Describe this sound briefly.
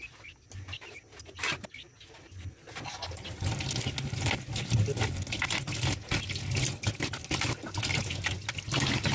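Light crackling and rustling as papery outer layers are picked off spring onions.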